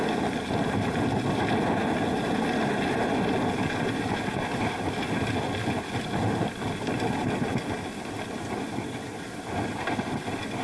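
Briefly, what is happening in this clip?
Wind rushing over an action camera's microphone during a bike ride, with rumbling road noise.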